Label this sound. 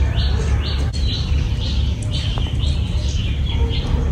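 bird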